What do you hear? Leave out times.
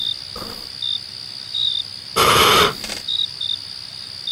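Crickets chirping in a faint night ambience.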